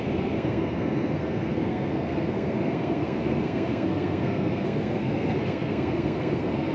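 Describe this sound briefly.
Steady cabin noise of an airliner in flight: an even, unbroken rumble of engines and airflow.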